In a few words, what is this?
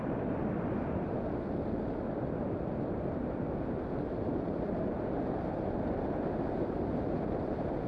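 wind noise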